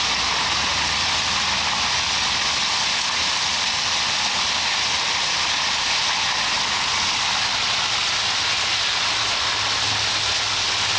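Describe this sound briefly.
Flour-coated chicken pieces deep-frying in hot oil in a wide steel wok: a loud, steady sizzle, with a low steady hum underneath.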